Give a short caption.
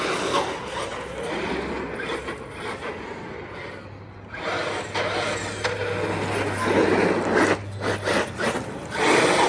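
Team Corally Kagama RC monster truck running on a 4S battery: its electric motor and drivetrain whine together with tyre noise on asphalt, surging and fading in repeated bursts as the throttle is worked, loudest as it passes near.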